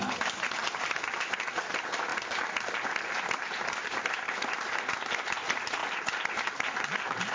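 Audience applauding: many hands clapping in a dense, steady patter that starts all at once as the speech ends.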